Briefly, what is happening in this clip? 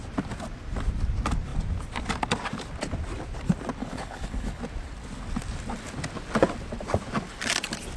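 Cardboard box being opened and its packing handled: scattered clicks, taps and rustles of cardboard flaps and inserts.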